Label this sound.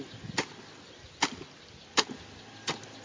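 chopping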